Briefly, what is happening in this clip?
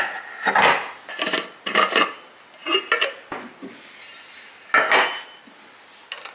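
Plastic screw-on lid of a Zojirushi stainless steel soup jar being handled and taken apart.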